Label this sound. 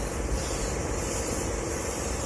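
paint spray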